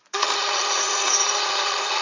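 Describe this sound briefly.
Light knocks and clicks of wood and tools being handled.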